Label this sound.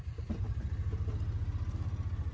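utility vehicle engine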